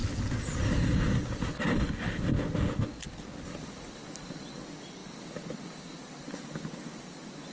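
Low rumbling wind and handling noise on a camera's built-in microphone for about the first three seconds, then a single sharp click. After that there is only quiet outdoor background with a few faint ticks.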